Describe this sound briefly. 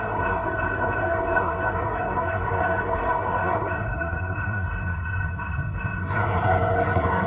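Diesel locomotive horn on CP 2249, a GP20C-ECO, sounding a sustained chord as the train approaches.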